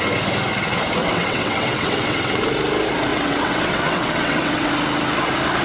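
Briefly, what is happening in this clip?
Engine of a Sibiryak wheeled all-terrain vehicle running steadily.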